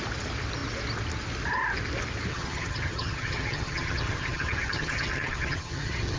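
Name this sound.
duck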